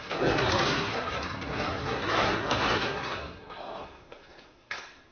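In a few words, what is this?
garage door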